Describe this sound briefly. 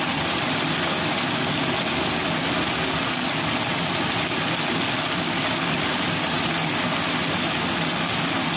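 Blended chili, shallot and garlic paste frying in oil in a wok: a steady sizzle.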